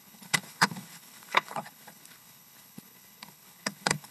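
Light clicks and taps of machine screws and a metal drawer handle being handled against a drawer front as the screws are pushed through their holes and a screwdriver is set to them: a few separate clicks, two near the start, a pair about one and a half seconds in, and two near the end.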